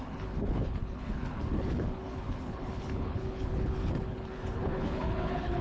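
Wind buffeting the microphone over a steady low hum; about five seconds in, a long horn-like tone with several overtones sweeps up and then slowly sags in pitch.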